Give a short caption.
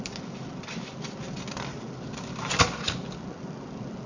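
Pages of a spiral-bound sketchbook turned by hand.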